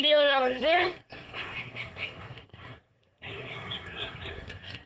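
A loud, drawn-out vocal call lasting about a second and a half at the start, its pitch dipping and then rising sharply at the end, followed by faint background sound.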